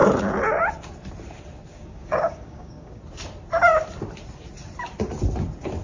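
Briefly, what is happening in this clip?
Boxer puppies, seven weeks old, giving short high barks and yips.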